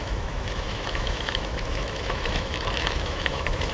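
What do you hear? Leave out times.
Bicycle tyres rolling over a gravel trail: a steady crunching and crackling of small stones, with a low rumble beneath.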